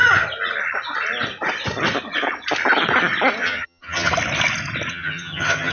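The end of a rooster's crow, falling in pitch and cutting off in the first half-second; then faint chicken clucking and scattered splashing as a Muscovy duck bathes in shallow water, with a brief drop to silence just before the middle.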